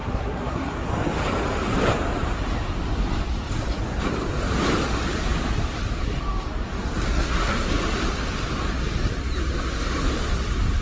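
Small waves breaking and washing up on a sandy beach in a steady series of swells, with wind buffeting the microphone.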